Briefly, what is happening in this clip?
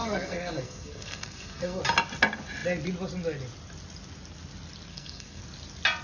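Hot oil sizzling steadily, with a few sharp clicks and brief bits of voices over it.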